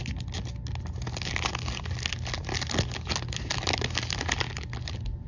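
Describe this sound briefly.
Foil wrapper of a baseball card pack being torn open and crinkled.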